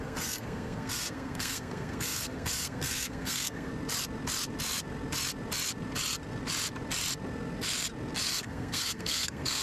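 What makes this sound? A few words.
electric ratchet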